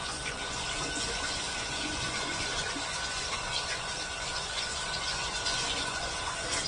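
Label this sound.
water tap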